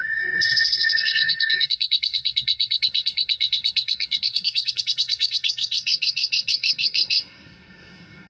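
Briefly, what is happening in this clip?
Lovebird chattering in long, very fast trilled runs, the 'ngekek' prized by lovebird keepers, used as a bait call to provoke other lovebirds.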